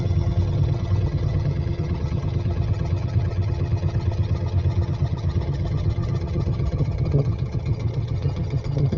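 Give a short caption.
A boat's engine running steadily under way: a loud, low, even drone with a fast regular pulse.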